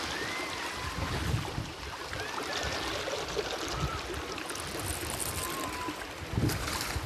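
Shallow water running and trickling over beach sand, with the wash of surf behind it. Uneven low gusts of wind buffet the microphone.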